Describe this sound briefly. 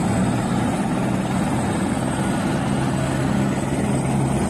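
Turbine helicopter running on the ground with its rotor turning: a loud, steady rotor and engine noise with a high turbine whine.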